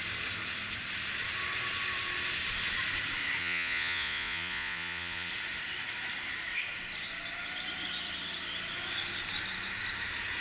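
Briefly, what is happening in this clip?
Sodi rental go-kart driven at speed, heard from on board: the engine runs steadily, its pitch rising and falling through the corners.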